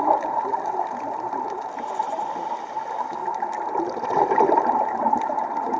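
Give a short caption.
Underwater sound picked up through a camera's housing: a steady hum.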